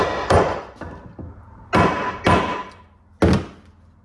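Rubber mallet striking a length of 2x6 laid over a sealed ball bearing, pounding the bearing down into the top of a riding mower's deck spindle housing. Five separate knocks at uneven spacing, each dying away quickly.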